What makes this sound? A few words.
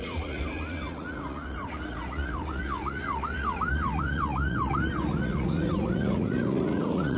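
siren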